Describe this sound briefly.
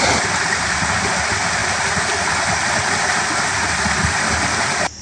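Small low-flow waterfall pouring over a rock ledge into a pool, a steady splashing rush.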